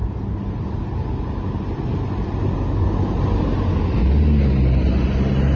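A motor vehicle approaching, its engine and road noise growing louder, loudest as a low rumble over the last two seconds before cutting off suddenly.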